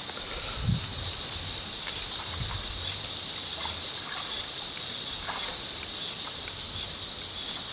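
Steady insect chorus, an even high-pitched buzz, with a few faint ticks and a soft low thump about half a second in.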